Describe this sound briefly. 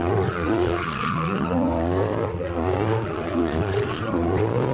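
A car doing donuts in a parking lot.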